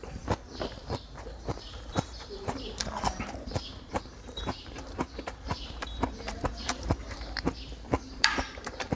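Close-miked chewing of a mouthful of crisp lettuce and spicy squid salad: an irregular run of wet crunches and mouth clicks, several a second.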